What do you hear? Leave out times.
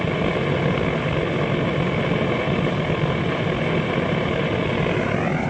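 Honeybee colony buzzing as a steady, many-toned drone at the hive entrance during oxalic acid vapour treatment.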